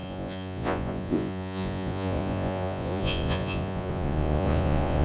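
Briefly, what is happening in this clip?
Hammer blows on a steel punch sitting in a steel press die, driving a motorcycle crankshaft pin home.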